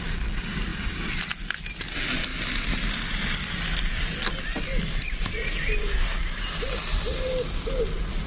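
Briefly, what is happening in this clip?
Green painter's masking tape being peeled off a narrowboat's freshly painted steel side, with short ripping and scraping noises.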